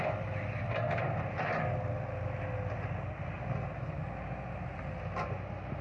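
Caterpillar excavator's diesel engine running steadily under digging work, with a few short knocks and clanks from the working machine: three in the first two seconds and one more past five seconds.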